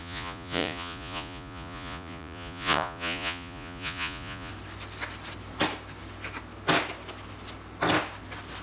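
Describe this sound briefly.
Metal parts and tools of a reloading press being handled and set down on a stainless steel workbench: irregular clicks and clanks, with packing paper rustling, over a steady low hum.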